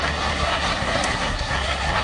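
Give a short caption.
Crawler bulldozer's diesel engine running loudly and steadily with the clanking of its steel tracks as it works through soil and stumps.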